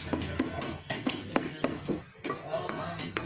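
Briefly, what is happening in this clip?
Heavy butcher's cleaver chopping goat meat and liver against a wooden log block: a run of quick, irregular knocks.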